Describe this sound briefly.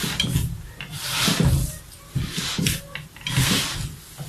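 Hands rubbing and kneading a dry, crumbly sellou mixture of toasted flour and butter in a wooden bowl: a soft scraping rustle in repeated strokes, with a few light clicks.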